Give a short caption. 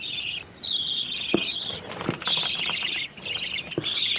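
A flock of budgerigars chattering: a dense, unbroken stream of short high chirps and warbles from many birds at once.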